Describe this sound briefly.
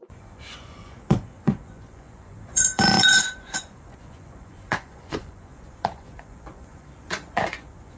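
Glassware and matcha utensils being handled on a table.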